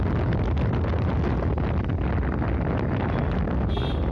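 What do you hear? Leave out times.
Steady wind rush buffeting the microphone of a moving motorcycle, with the bike's engine running underneath.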